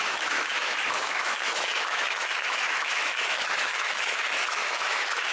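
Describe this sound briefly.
Audience applauding.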